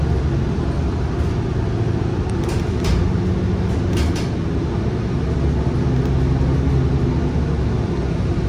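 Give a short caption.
A Gillig Low Floor transit bus running along the road, heard from inside the passenger cabin: a steady low engine and road drone whose engine note rises and falls a couple of times as the bus changes speed.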